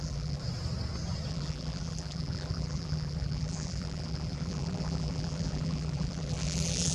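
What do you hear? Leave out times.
Outdoor forest ambience: a steady high-pitched insect drone over a constant low rumble.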